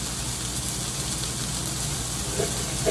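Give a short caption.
Sausage patties sizzling steadily in an oiled frying pan.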